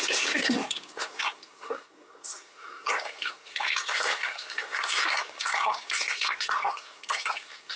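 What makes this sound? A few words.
pouring water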